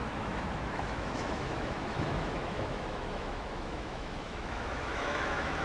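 Steady rush of sea surf along the shore, mixed with wind on the microphone.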